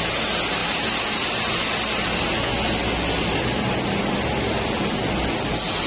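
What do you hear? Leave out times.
Ceiling-tile roller coating line running: a steady, even rushing noise of the production machinery.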